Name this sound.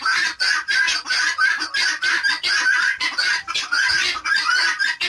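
poultry flock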